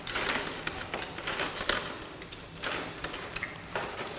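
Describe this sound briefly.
Irregular taps, clicks and knocks of a life-size calf puppet's hooves and jointed legs on a hard floor as puppeteers walk it.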